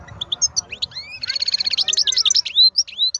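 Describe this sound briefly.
Wild-caught European goldfinch singing: fast twittering runs of rapid high notes and trills, in about five long bursts separated by short pauses.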